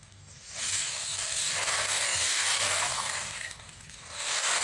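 Live snails poured from a mesh bag into a plastic basin of water: a rush of rattling shells and splashing water, one long pour and then a shorter one near the end.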